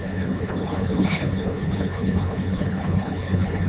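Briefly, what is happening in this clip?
Steady low hum and whir of room noise.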